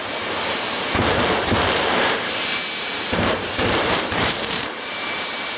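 Jet funny car's jet engine running on afterburner: a loud roar with a steady high whine, surging with sharp bangs every second or so.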